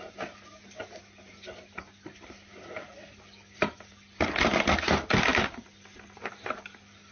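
Tools and accessories being handled in a hard plastic tool case: light clicks and taps, then a loud burst of rattling and knocking lasting about a second and a half, a little past halfway.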